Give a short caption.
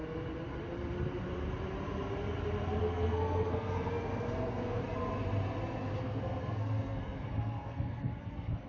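High Capacity Metro Train (HCMT) electric train pulling out of the station, its traction motors whining and rising steadily in pitch as it gathers speed, over a low rumble.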